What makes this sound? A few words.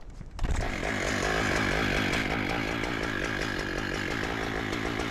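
chainsaw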